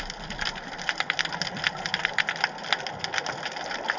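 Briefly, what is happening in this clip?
Dense, irregular crackle of countless tiny clicks heard underwater, the sound of snapping shrimp.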